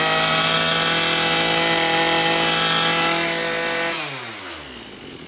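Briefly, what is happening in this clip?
Maruyama 26cc two-stroke brush cutter engine (34 mm bore) on a test run.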